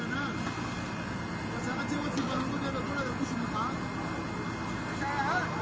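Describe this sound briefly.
An engine running steadily at a constant speed, with several men's voices talking over it.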